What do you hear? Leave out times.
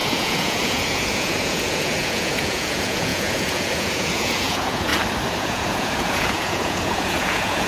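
Mountain stream rushing steadily over stones.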